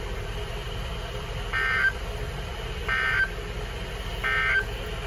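Three short bursts of Emergency Alert System data tones, the end-of-message code, each about a third of a second long and roughly a second apart, heard through a Motorola two-way radio's small speaker over a faint steady hiss.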